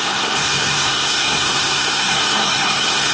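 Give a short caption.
CNC router spindle running at high speed while its long bit carves a turning Styrofoam (EPS) block on the rotary axis: a steady whine over a hiss, unchanging throughout.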